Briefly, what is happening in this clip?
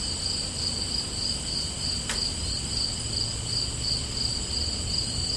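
A faint evening chorus of insects chirring steadily, several high trills overlapping, one of them pulsing rapidly.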